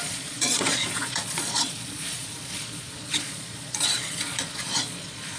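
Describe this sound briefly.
A spatula stirring shell pasta into fried masala in a stainless steel pot, with irregular sharp scrapes and knocks against the pot over a steady frying sizzle.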